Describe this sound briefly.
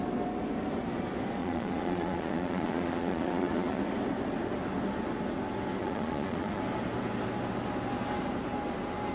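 Steady engine and road noise of a WWII-era military vehicle, heard from on board as it drives in convoy.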